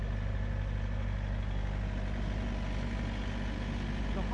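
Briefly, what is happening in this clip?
Small diesel engine of a trailer refrigeration (reefer) unit running steadily at idle, heard up close with the unit's compartment open.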